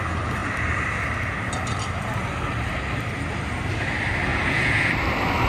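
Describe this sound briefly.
Outdoor town ambience picked up by a phone's microphone: a steady low traffic hum.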